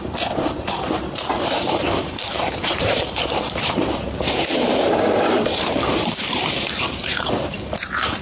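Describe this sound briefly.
Gloved hands scraping loose frost from the walls of a chest freezer and a person chewing mouthfuls of freezer frost.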